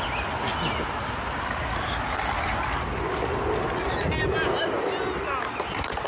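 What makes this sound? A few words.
skateboard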